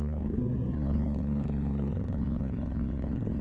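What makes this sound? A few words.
motorcycle engine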